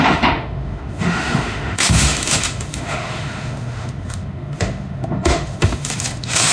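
Parchment paper rustling, with a few sharp knocks, as a freshly baked loaf is lifted out of a Dutch oven in its parchment and set on a wooden cutting board. The loudest knock comes about a third of the way in.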